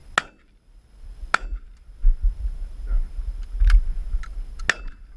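Shotgun fired twice, about a second apart, each shot a sharp crack, followed by several lighter clicks and cracks a few seconds later. Wind rumbles on the microphone.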